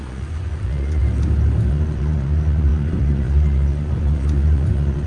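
Steady low rumble of a fishing boat's engine running.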